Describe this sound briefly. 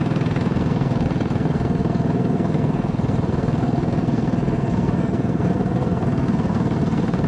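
Flat kart's small engine running steadily under the driver, its pitch holding nearly level with no big revs or lifts.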